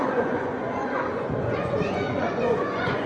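Overlapping young voices calling and shouting to one another, with no clear words, echoing in a large indoor sports hall: players calling during play in a youth football match.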